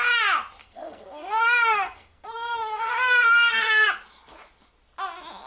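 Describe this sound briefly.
Two-month-old baby crying in four long, high wails with short breaths between.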